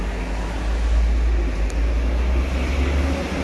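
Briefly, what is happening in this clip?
Steady low rumble and hum of a 1960s Schindler traction lift as the car arrives at the landing and its doors slide open.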